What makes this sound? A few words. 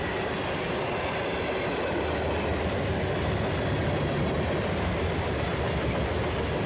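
freight train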